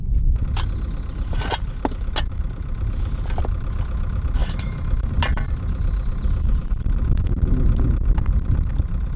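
Tractor engine running steadily, with scattered sharp knocks of fieldstone being handled and dropped.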